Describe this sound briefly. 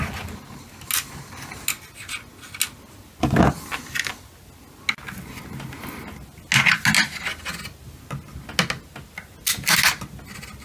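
Irregular clicks, taps and rattles of small plastic parts being worked by hand as a C-clip is pressed into place under the switch of a blind-automation motor unit, with a few louder clusters of rattling from the venetian blind's headrail and slats.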